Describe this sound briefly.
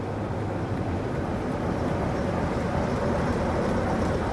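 Class 47 diesel locomotive's Sulzer twelve-cylinder engine running as the locomotive passes slowly at close range.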